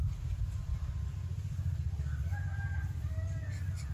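A rooster crowing faintly in the background, a drawn-out call starting about two seconds in, over a steady low rumble.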